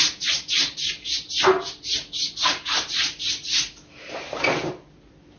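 Paperhanging brush swept quickly over freshly hung wallpaper, smoothing it onto the wall: about three short scraping strokes a second for some four seconds, then one longer stroke.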